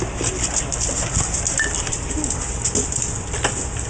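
Light footsteps with scattered soft clicks, fairly quiet.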